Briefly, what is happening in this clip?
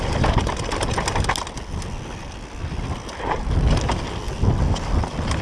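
Specialized Demo downhill mountain bike ridden fast down a loose, dry dirt trail, heard from a handlebar-mounted GoPro: a continuous deep rumble of wind on the microphone and tyres on dirt, broken by frequent knocks and rattles as the bike hits bumps.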